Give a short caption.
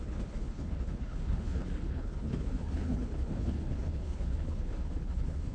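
Narrow-gauge passenger train running, heard from an open carriage window: a loud, steady rumble of wheels and coaches.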